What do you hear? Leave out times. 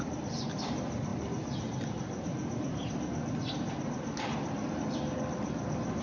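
Outdoor ambience.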